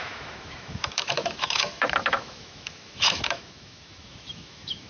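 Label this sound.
rifle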